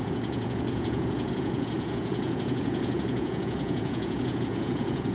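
Electric fan running steadily, a constant whirring noise with no change in pitch.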